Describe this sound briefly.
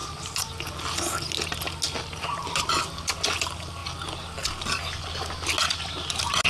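Close-up eating sounds of several people chewing and smacking their lips on roast chicken and rice, with irregular sharp clicks of spoons against ceramic plates.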